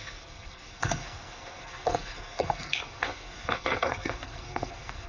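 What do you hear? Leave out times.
Computer mouse clicks scattered throughout as menus and a dialog are worked.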